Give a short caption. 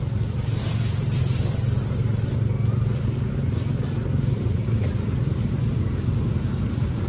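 Steady low rumble of outdoor background noise with a faint hiss above it, like distant engine or traffic noise.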